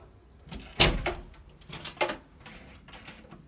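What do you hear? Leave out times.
A front door being unlocked and opened by hand: a series of sharp clicks and knocks from the peephole cover, lock and handle.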